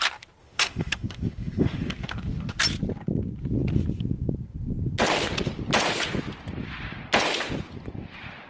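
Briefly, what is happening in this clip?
LWRC IC-DI 5.56 AR-15 with a Muzzle Thumper muzzle device firing semi-automatic shots in quick strings, each crack with a short echoing tail.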